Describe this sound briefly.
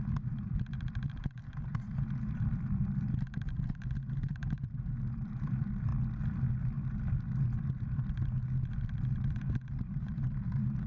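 Mountain bike riding along a leaf-covered dirt trail, recorded on a GoPro action camera: a steady low hum with constant small rattles and clicks.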